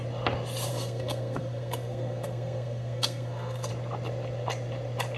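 Eating sounds: scattered small clicks and crackles of a mouthful of rice wrapped in seasoned laver being taken from steel chopsticks and chewed, with a brief crinkle just over half a second in, over a steady low hum.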